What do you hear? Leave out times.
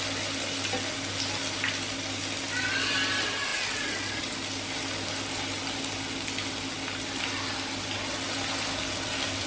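Patties of instant rice porridge bound with egg sizzling steadily in shallow oil over low heat, with a few light clicks and a steady low hum underneath.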